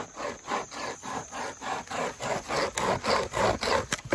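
Homemade pocket chainsaw, a length of saw chain pulled back and forth by hand, rasping through a log in quick, even strokes of about four a second. The sawing stops near the end with a couple of sharp knocks.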